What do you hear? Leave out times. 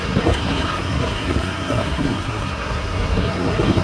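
IHI mini excavator's diesel engine running steadily while the machine works.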